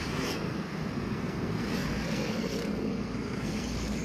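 Motorcycle running along a road at speed, heard from the rider's seat, with wind noise on the microphone.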